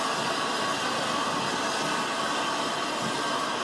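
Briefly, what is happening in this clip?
Steam locomotive Flying Scotsman, an LNER A3, standing at a platform with steam hissing loudly and evenly.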